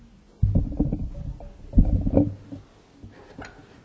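Microphone handling noise: two bursts of low rumbling and knocking, the second about a second and a half after the first.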